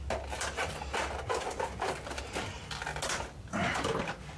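Irregular clicks and short rattles of a cheap torque angle gauge being handled and fitted for angle-tightening.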